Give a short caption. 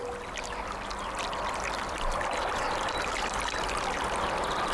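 Water flowing steadily in a stream.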